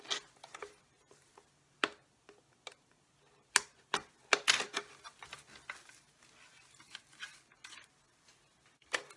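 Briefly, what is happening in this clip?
A plastic soda bottle being handled on a work surface while it is measured and marked: irregular clicks, taps and crinkles of the thin plastic, in a few short clusters.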